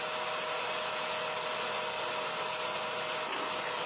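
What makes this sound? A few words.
engine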